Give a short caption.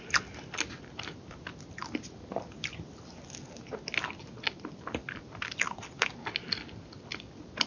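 Close-miked chewing of soft chocolate hazelnut cake.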